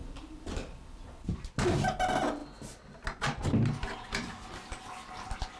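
A door being opened and handled: a series of clunks and knocks, the loudest cluster about two seconds in and two more sharp bumps a little past the middle.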